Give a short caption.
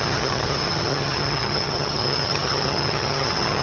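Insects trilling in one steady high note over a constant rushing wash of surf and wind.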